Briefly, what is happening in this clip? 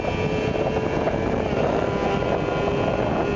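Honda CBR sport bike's inline-four engine running at road speed under heavy wind rush on the bike-mounted camera.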